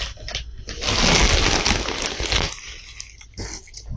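Clear plastic wrapping around pillows crinkling and rustling as hands pull and handle it. It is loudest about one to two and a half seconds in, then softer.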